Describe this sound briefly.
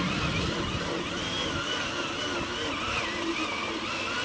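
Backpack brush cutter fitted with a homemade rotary weeding head, its small engine running while the head is worked through weeds. The engine's pitch wavers up and down continuously.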